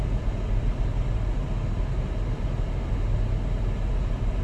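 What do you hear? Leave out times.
Steady low rumble of a car cruising along a paved road, its tyre and engine noise heard from inside the cabin.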